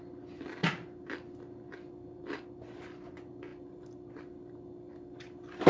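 Close-up eating sounds: chewing with scattered lip smacks and mouth clicks over a steady low hum. One louder knock comes near the end.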